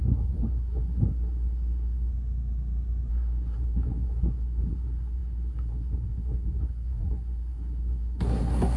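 Steady low rumble of a small fishing boat at sea, with irregular soft thumps. About a second before the end it switches abruptly to a louder, brighter rush of wind and water.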